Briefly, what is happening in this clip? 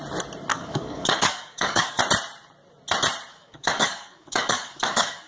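Brad nailer driving brads into pine boards, fired in quick runs of two to five sharp shots, each with a short hiss, many shots in all.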